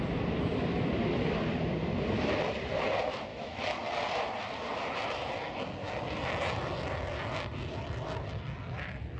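F-35 fighter jet's single jet engine at takeoff power as it lifts off and climbs away. Its deep roar gives way, about two seconds in, to a loud, ragged crackle that eases near the end.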